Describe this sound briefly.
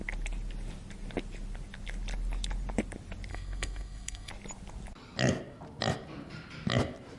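Cattle mooing.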